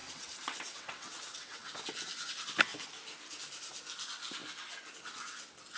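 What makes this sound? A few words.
toothbrush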